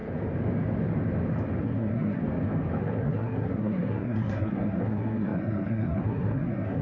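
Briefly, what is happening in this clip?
An engine running steadily at idle.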